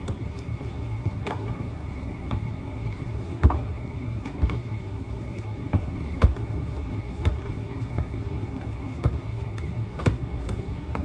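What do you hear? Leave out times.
Hands kneading raw minced chicken in a plastic food container: irregular soft squishes and small clicks and taps of the container, over a steady background hum.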